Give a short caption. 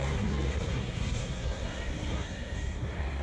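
SAB Goblin Kraken 700 electric RC helicopter flying freestyle aerobatics.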